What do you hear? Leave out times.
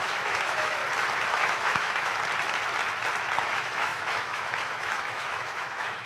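Audience applauding steadily.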